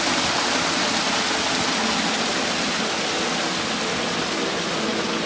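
Water pouring over a ledge in a thin sheet: a steady rushing splash.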